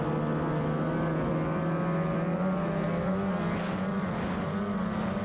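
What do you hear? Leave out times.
A 30 hp two-cylinder outboard engine on a tunnel-hull racing powerboat running flat out, heard from on board.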